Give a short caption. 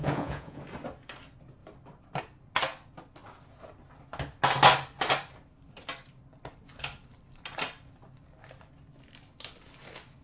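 Hands handling trading-card boxes and a metal card tin: irregular clicks, knocks and rustles of packaging being opened, moved and set down, coming in clusters.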